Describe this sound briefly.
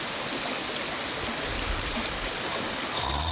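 A person snoring.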